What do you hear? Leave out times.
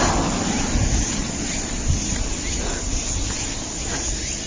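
Insects chirring steadily in a high, evenly pulsing drone over a low rumble.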